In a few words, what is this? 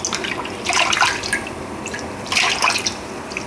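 water splashing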